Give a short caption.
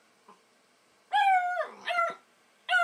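Bluetick coonhound puppy barking.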